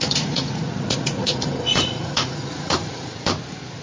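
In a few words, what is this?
forging hammer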